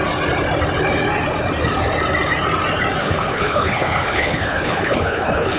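Self-propelled combine harvester running steadily as it cuts ripe rice: an even mechanical drone with a few steady tones in it.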